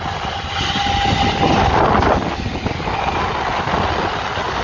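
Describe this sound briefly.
Škoda 16Ev electric multiple unit passing close by, its wheels rolling on the rails.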